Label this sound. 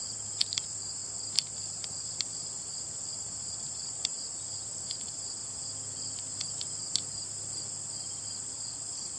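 insects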